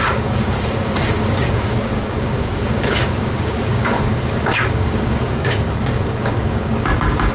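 Spatula stirring and scraping stir-fried cabbage and vegetables in a wok, with a few scattered scrapes over faint sizzling. Near the end comes a quick run of sharp taps, the spatula knocked against the pan.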